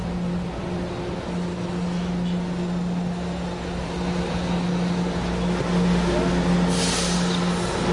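A metro train in motion, heard from inside the carriage through an auditorium's speakers: a steady motor hum over rumble that grows louder about five and a half seconds in, then a short hiss of air a little after seven seconds.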